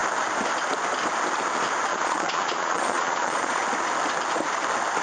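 Heavy hail falling and striking a timber deck. It makes a dense, steady clatter of countless small impacts that keeps an even loudness throughout.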